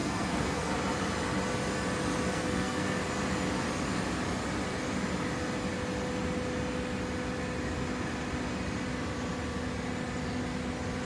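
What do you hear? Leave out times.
Horizontal fiber baling press running.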